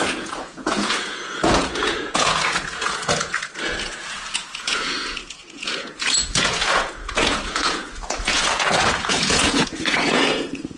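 Irregular knocks, scuffs and rustles of a person moving about in a mine passage, spaced unevenly, with a few sharper knocks about halfway through.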